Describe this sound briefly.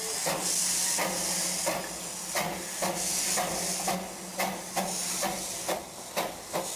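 Darjeeling Himalayan Railway saddle-tank steam locomotive No. 788 pulling away: exhaust chuffs coming quicker as it gathers speed, with loud hissing of escaping steam and a steady low hum underneath.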